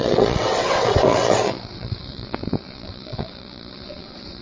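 Glass mason jar of soapy water swirled on a wooden tabletop to spin up a vortex: glass rubbing and knocking on the wood for under two seconds, then a few faint clicks as the jar is handled.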